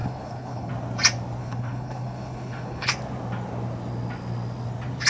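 Magpie giving three short, harsh calls about two seconds apart, over a steady low hum.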